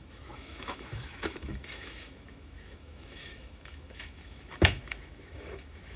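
Plastic crinkling and rustling as a sneaker and its clear plastic bag of spare laces are handled, with one sharp click about four and a half seconds in, the loudest sound.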